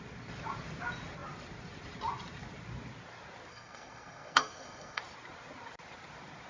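Light clinks and taps of miniature kitchenware: a tiny glass bottle, then a small wooden spoon, against a small stainless steel pot. There are a few soft clinks early on and one sharp tap about halfway through, the loudest sound, followed by a smaller tap.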